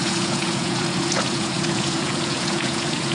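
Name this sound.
ambient noise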